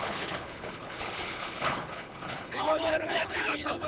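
Escorts Digmax II backhoe loader's diesel engine running as it pulls down corrugated iron sheeting, with a couple of sharp metal knocks. About three seconds in, a man starts speaking loudly over a crowd.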